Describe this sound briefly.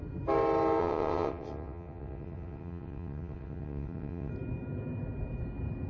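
Amtrak California passenger train with bilevel cars pulling into the station.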